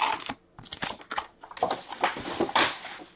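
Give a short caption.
Cellophane shrink wrap crinkling in irregular bursts as it is stripped from a box of hockey card packs and the packs are handled.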